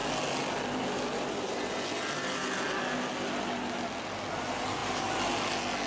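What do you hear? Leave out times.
Racing pickup trucks running at speed around an oval: a steady, loud mix of several engines at full throttle as the pack goes by.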